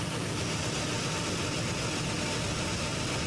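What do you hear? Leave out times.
Fiatagri combine harvester running steadily at working speed while its unloading auger empties wheat grain into a trolley.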